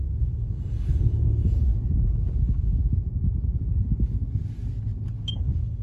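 Steady low rumble of a car driving, heard inside the cabin: road and engine noise, with some wind on the phone's microphone.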